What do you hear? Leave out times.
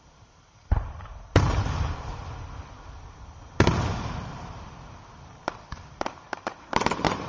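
Aerial firework shells bursting.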